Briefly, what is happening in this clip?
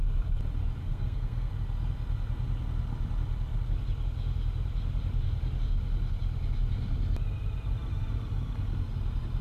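Kawasaki Z900 motorcycle engine running while riding, under heavy low wind rumble on the camera's microphone.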